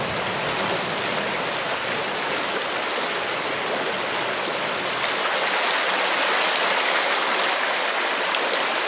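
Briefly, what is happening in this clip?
Shallow mountain river flowing over rocks and riffles, a steady rush of water.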